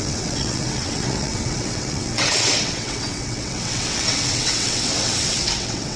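A single sharp metal clank of steel tooling handled at a workbench fixture, about two and a half seconds in, over a steady low hum.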